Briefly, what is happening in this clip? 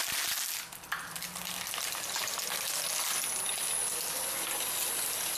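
Industrial twin-shaft shredder crushing a glazed ceramic figurine: dense cracking and clinking of ceramic shards against the steel cutter discs.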